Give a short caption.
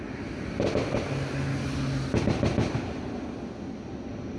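Fireworks going off.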